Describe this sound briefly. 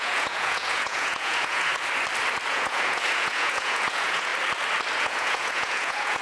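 Audience applauding steadily, many hands clapping at an even level.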